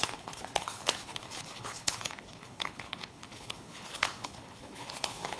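A sheet of coloured A4 paper crackling and rustling in the hands as it is rolled into a cone, with many irregular, sharp crinkles.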